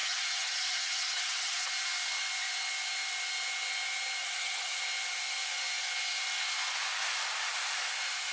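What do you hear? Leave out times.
Sped-up night street-and-railway ambience.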